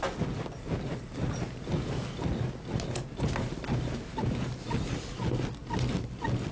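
A string of soft knocks and clicks from chest compressions on a resuscitation training manikin, with handling noise as defibrillator pads and leads are attached.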